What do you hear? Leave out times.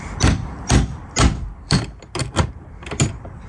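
Crowbar hooked in a cheap padlock's shackle, whacked again and again so the lock clanks against the metal hasp.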